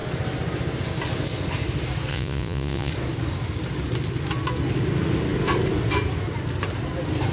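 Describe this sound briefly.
Oyster omelettes sizzling as they fry in pork lard on a large round griddle pan, with frequent short clicks and scrapes of a metal spatula working them. A steady low hum runs underneath.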